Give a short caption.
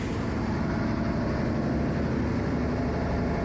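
Large marine diesel engines running steadily in a ship's engine room: a loud, constant low drone.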